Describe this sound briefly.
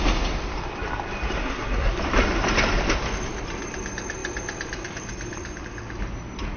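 Melbourne E-class tram running past on street rails, with a car driving by close.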